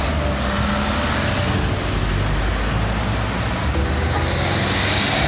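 Road traffic: cars and a van driving past on the street, a steady noise of engines and tyres.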